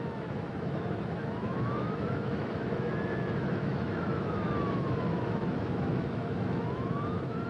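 Police car siren on a slow wail, its pitch sliding down and up again about once every five to six seconds. It is heard from inside the speeding patrol car, over steady engine and road noise.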